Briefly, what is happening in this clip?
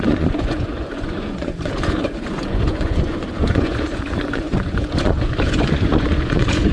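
Hardtail mountain bike riding down a rocky dirt trail: tyres rolling over dirt and stones, the bike rattling and knocking over bumps, with wind noise on the microphone.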